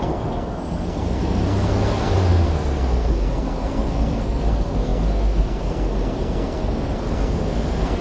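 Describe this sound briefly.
Hong Kong Light Rail cars running on track: a steady rumble of wheels and running gear.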